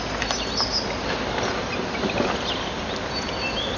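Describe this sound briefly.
Songbirds singing.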